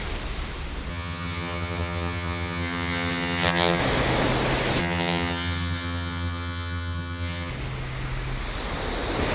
Tamsui District, New Taipei City, Taiwan - Sound of the waves
On the beach, Sound of the waves
5 January 2017